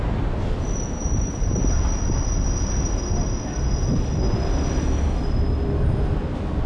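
Street ambience with wind rumbling on the microphone. About a second in, a high, thin, steady squeal starts and holds for about five seconds, with a second, slightly lower tone joining it.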